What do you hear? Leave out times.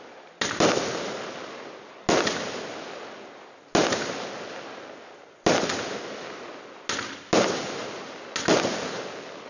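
Fireworks firing a long series of aerial shots, each a sharp bang that echoes away.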